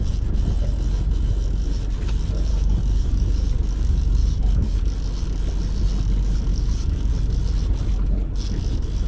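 Steady low rumble of a pontoon boat under way at trolling speed, its motor running.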